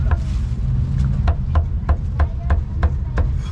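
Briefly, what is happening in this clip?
Steel meat cleaver chopping cooked meat on a thick round wooden chopping block.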